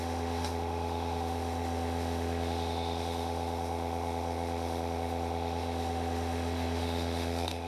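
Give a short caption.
Petrol brush cutter with a metal blade running steadily as it cuts overgrown grass and weeds.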